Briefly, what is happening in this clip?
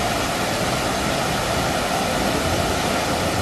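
Steady rushing water, an even noise at a constant level throughout.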